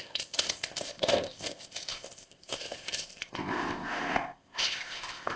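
Support material being broken out of a 3D-printed plastic fuselage part with needle-nose pliers and a screwdriver: an irregular run of small cracks and snaps, with a longer scratchy, tearing stretch about three and a half seconds in.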